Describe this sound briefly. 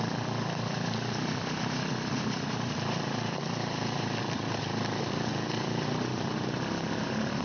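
Off-road go kart's small engine running steadily under way, a continuous drone with the kart rattling over rough ground; the engine is running with bent valves.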